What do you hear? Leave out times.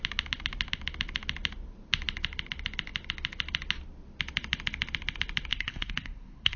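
Akko ACR PRO 75 acrylic-cased mechanical keyboard being typed on fast, with Tecsee Ice Candy linear switches lubed with Krytox 205g0 and lubed, tuned stabilisers under ASA-profile keycaps.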